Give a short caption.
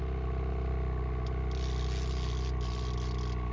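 Boat motor running steadily at slow trolling speed, a low even hum.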